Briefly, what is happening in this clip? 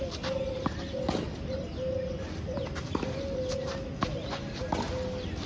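Tennis ball struck by rackets and bouncing on a clay court during a rally: a string of sharp pops at uneven gaps, three of them much louder than the rest.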